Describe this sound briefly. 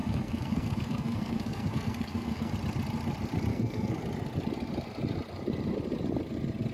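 The twin-cam inline-four of a 1966 Alfa Romeo Duetto 1600 Spider idling steadily.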